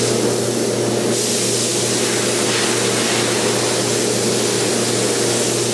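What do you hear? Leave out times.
Compressed air hissing steadily from a gravity-feed paint spray gun as sealer is sprayed onto plastic rocker panel covers, over a steady machine hum.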